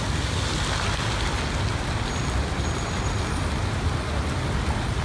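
Steady city street traffic noise: a low rumble of passing vehicles under an even hiss.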